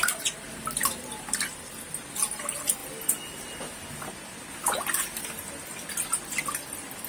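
Water dripping and lightly splashing in a plastic bucket with a small dog sitting in it: scattered, irregular plinks of single drops, a few falling briefly in pitch.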